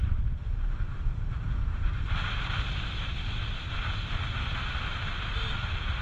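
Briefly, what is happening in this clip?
Wind buffeting the microphone while riding a small motorcycle, over the steady running of its engine and tyres on the road.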